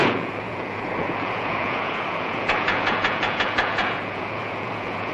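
Wind blowing steadily, with a loose wooden window shutter banging once near the start, then a quick run of about eight rattling knocks a little under three seconds in.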